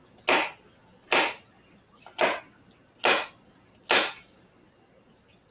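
A kitchen knife slicing baby carrots into rounds on a cutting board: five sharp chops, about one a second, each the blade cutting through the carrot and knocking on the board.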